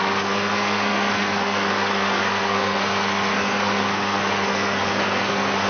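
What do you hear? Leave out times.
MTD 53SPKV HW Advance lawn mower's petrol engine catching and running at a steady speed on its test start after carburettor work.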